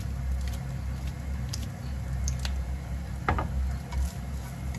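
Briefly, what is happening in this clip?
Julienned carrots sizzling in sesame oil in a frying pan.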